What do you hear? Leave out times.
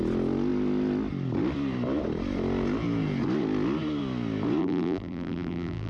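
Yamaha motocross bike's engine revving up and falling back again and again as the rider accelerates, shifts and backs off around a dirt track.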